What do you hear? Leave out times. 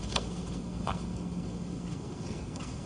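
An 11/16 wrench clinking and clicking against stainless-steel tube fitting nuts in scattered short clusters as the fittings are tightened, over a faint steady hum.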